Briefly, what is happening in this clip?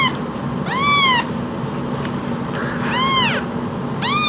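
Very young kitten mewing over and over.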